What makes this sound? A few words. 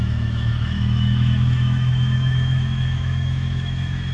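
pottery wheel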